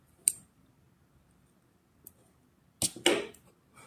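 Plastic knitting needles working fabric-strip yarn: a faint click about half a second in and a brief, louder scraping rustle near the end.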